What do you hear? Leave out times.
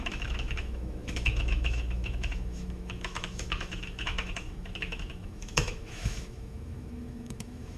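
Typing on a computer keyboard.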